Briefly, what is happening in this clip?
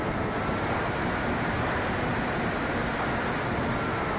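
Onboard sound of a Phoenix 2400 RC motor glider.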